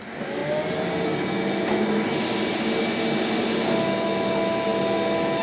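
Table saw switched on: the motor winds up over about a second, then runs at steady speed with a steady whine, ready to rip pine boards.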